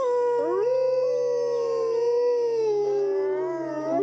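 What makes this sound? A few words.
wolf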